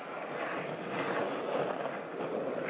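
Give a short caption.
Skateboard sounds.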